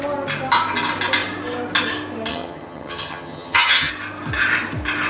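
Metal spoon knocking and scraping against a glass baking dish while blackberries are stirred and pressed in it. There are a few sharp clinks, the loudest about three and a half seconds in.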